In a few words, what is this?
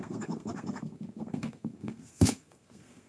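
scratch-off ticket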